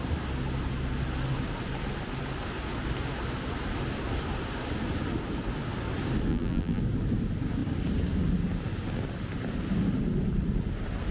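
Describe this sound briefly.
Heavy tropical rain pouring steadily, a loud, dense hiss, with a low rumbling that comes and goes.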